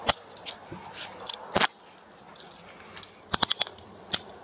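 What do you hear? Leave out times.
Metal handcuffs clicking and clinking as they are ratcheted shut on a person's wrists: a scatter of sharp clicks.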